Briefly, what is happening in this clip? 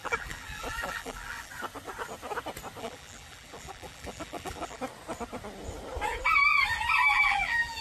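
Rooster crowing.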